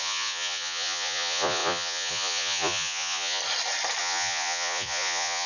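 Whole chicken sizzling in hot oil in a pan, a steady hiss with a few light clicks through it.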